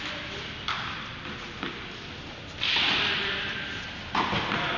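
A few sharp tennis-ball impacts, about one a second at first and another about four seconds in, each ringing briefly in the large indoor tennis hall. The loudest sound is a short hissing noise about three seconds in.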